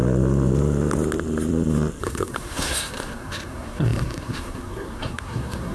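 A low, steady droning hum that stops about two seconds in, followed by a few scattered light clicks and a soft knock.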